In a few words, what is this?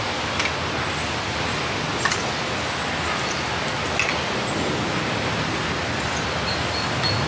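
PVC fittings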